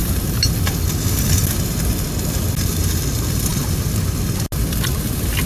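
Meat sizzling in a pan on a camping stove, a steady frying hiss, with a single light clink about half a second in.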